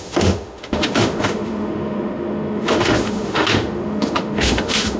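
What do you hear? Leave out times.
Refrigerator doors and clear plastic storage bins and containers being handled on the fridge shelves: a series of separate sharp clacks and knocks, about a dozen.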